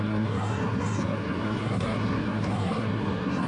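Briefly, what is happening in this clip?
Steady outdoor traffic and engine noise.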